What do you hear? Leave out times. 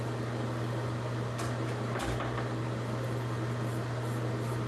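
Steady low hum of a fan running in a small bathroom.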